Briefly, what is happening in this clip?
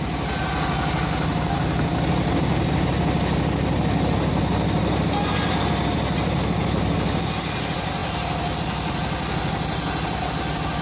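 Homemade band sawmill running steadily as its blade saws lengthwise through a short teak log.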